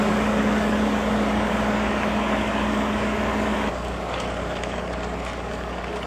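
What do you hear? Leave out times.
Diesel engine of an Ajax self-loading concrete mixer running steadily, a loud, even drone with a constant low hum.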